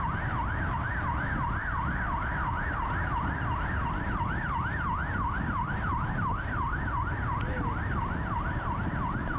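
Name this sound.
siren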